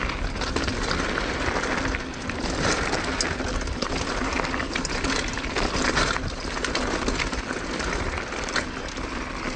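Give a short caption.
Mountain bike ridden at speed on a dirt and gravel trail: steady tyre rumble and rushing wind noise, with clattering rattles from the bike as it runs over bumps.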